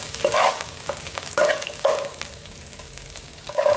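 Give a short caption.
Metal wok spatula knocking and scraping against a non-stick wok as lemongrass, garlic and chicken are stir-fried, over a steady sizzle of frying. The sharp knocks come in irregular clusters.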